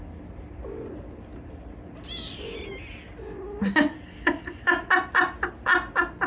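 Sphynx kitten giving a rapid run of short, sharp mews, about three to four a second, starting about three and a half seconds in, while it is wrestled by another kitten in a play fight.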